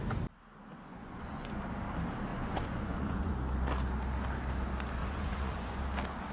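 Footsteps crunching on railway ballast gravel, roughly one a second, over the steady low hum of a motor vehicle that fades out shortly before the end.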